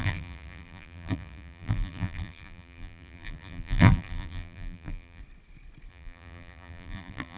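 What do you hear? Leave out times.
Downhill mountain bike running over a rough dirt trail: wind on the microphone and the rattle of the bike.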